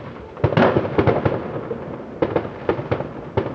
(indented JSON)
{
  "title": "Poznan, balcony - district holiday",
  "date": "2014-06-28 22:43:00",
  "description": "fireworks crowning the annual festival of the Piatkowo district. the blast echo off a dozen or so tall apartment buildings made of concrete slabs making a beautiful reverberation over the entire area. lots of room to spared, lush decays.",
  "latitude": "52.46",
  "longitude": "16.90",
  "timezone": "Europe/Warsaw"
}